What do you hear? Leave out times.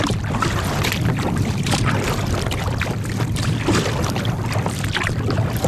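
Water splashing and slapping against the hull of a Current Designs Storm sea kayak as it moves through light chop, a dense run of small splashes over a steady wash.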